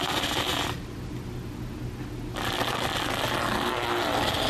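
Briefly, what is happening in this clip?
HexBug robotic mouse toy running across the bottom of a hard plastic basket, its small motor and wheels giving a steady mechanical buzz against the plastic.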